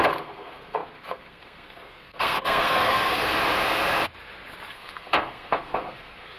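Cordless reciprocating saw cutting through the rusty sheet-metal heat-riser snorkel of a car air cleaner, running for about two seconds with a brief break just after it starts. Handling knocks come before it, and a short burst of noise comes near the end.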